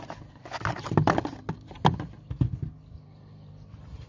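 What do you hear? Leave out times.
Cardboard parts box being handled and opened and the new plastic third brake light slid out of it.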